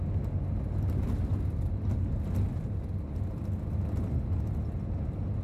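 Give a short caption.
Steady low rumble of a moving road vehicle heard from inside its cabin: engine drone and road noise running evenly at cruising speed.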